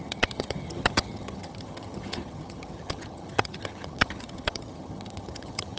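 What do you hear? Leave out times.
Irregular light crackling and clicking, with a few short rustles in between.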